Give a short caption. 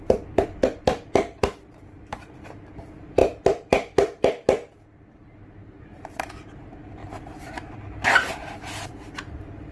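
Cardboard phone packaging being handled on a wooden table.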